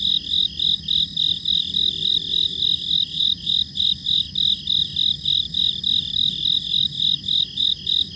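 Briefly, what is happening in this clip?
Crickets chirping in a steady, rhythmic chorus.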